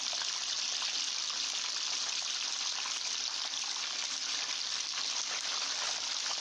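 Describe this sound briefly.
Whole tilapia frying in hot oil in a non-stick pan over high heat.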